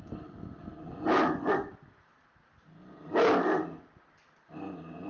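Tosa inu dogs barking over a fence: two barks in quick succession just over a second in, a single bark a couple of seconds later, then a longer drawn-out pitched dog vocalisation starting near the end.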